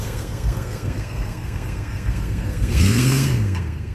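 Vehicle engines running as traffic rolls slowly past. About three seconds in, one engine revs once, its pitch rising and falling back within a second.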